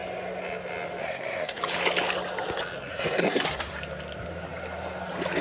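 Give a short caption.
Electrofishing poles dipping and sweeping through shallow canal water.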